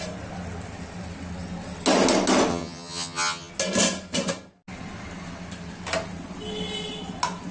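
Steel spoon and utensils scraping and clanking against a kadai of thick prawn curry, with a burst of loud clatter near the middle. The sound cuts off abruptly a little past halfway, leaving only faint handling sounds.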